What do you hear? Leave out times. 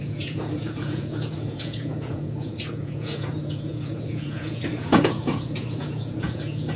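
Eating sounds: fingers mixing rice on steel plates and chewing, heard as scattered small clicks and wet smacks over a steady low hum.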